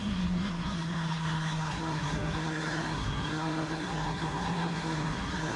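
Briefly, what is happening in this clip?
Race car engine heard from inside the cockpit, running hard at high revs around the circuit.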